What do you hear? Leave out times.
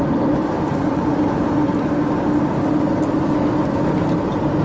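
Steady road and engine noise of a car driving at speed, heard from inside the cabin, with a constant low hum.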